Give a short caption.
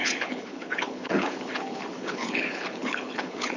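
Close-up eating sounds: chewing and smacking on mouthfuls of spicy stir-fried webfoot octopus, beef brisket and rice, with many irregular wet clicks.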